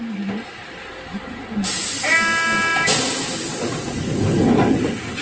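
Inside a Sapporo streetcar M100-class car: compressed air hissing out suddenly about two seconds in, with a short buzzer tone over it. Then a lighter hiss and a low rumble that swells and fades near the end.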